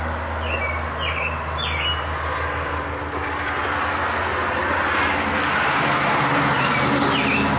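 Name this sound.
bird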